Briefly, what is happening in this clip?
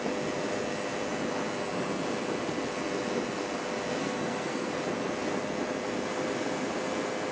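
Steady drone of a car driving along a paved road, with a faint steady whine running through it.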